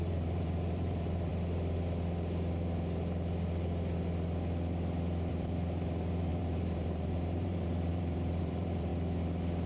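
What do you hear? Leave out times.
Piston engine and propeller of a small single-engine high-wing airplane at full takeoff power, heard inside the cabin as a loud, steady drone through lift-off and the climb.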